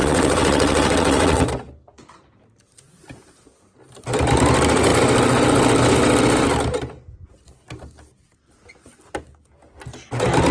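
Electric sewing machine stitching a hook-and-loop strip onto fabric in three runs of two to three seconds each. It stops about 1.5 s in, starts again after a pause, stops again, and starts once more near the end, with faint handling ticks in the pauses.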